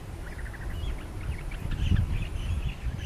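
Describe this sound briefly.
Birds chirping and calling outdoors.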